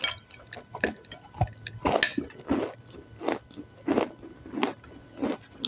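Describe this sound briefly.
Close-miked biting and chewing of a dry, crumbly grey lump of edible clay.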